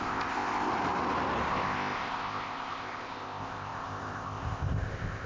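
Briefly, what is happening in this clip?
Road traffic on a country lane. Two cars go by in quick succession with tyre and engine noise.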